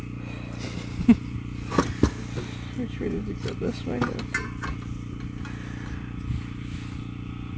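A few light clicks and knocks of a plastic speed square and hands against the metal base plate and blade of a cordless circular saw while its blade bevel is set back to 90 degrees, over a steady low hum.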